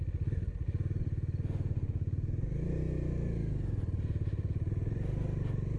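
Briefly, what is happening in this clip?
Motorcycle engine running while riding, its pitch rising and falling with the throttle.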